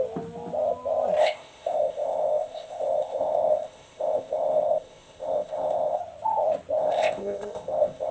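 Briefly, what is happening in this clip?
Caged spotted doves cooing in repeated rolling phrases, one after another.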